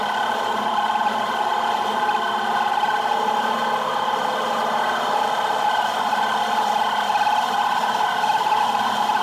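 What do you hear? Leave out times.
Milling machine running steadily while a 16 mm twist drill bores into a lathe top slide to rough out a hole. The motor and drive give a constant hum with several steady tones, and the drill cuts with no pauses.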